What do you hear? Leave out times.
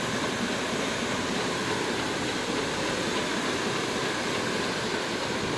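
Air-blast orchard sprayer's 75 cm axial fan running steadily, a continuous rushing blast of air and spray mist with a low machine hum beneath it.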